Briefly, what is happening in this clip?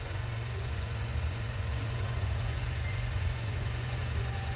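Dowen Pagio scroll saw running steadily, its blade cutting through a thin wooden blank.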